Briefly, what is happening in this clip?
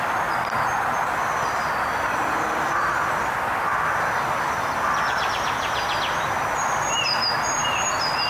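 Outdoor pond ambience.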